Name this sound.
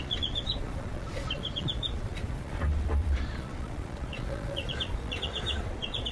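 chick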